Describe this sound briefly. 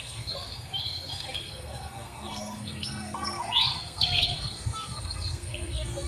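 Birds chirping and calling, many short chirps throughout.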